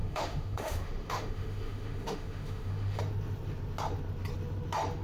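A spatula scraping and knocking against a metal pan as a thick, sticky mixture of nuts and jaggery syrup is stirred, about one stroke a second.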